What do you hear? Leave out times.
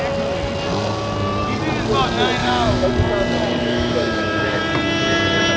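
Radio-controlled model airplane engines running, more than one at once at different pitches, with a steady whine.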